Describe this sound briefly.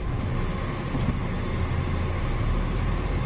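Car cabin noise while driving.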